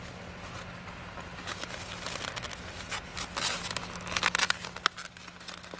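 Packaging rustling and crinkling as a seasoning bag and a covered foam tray of raw chicken are handled. The crackling builds from about one and a half seconds in and is loudest and densest about three and a half to four and a half seconds in.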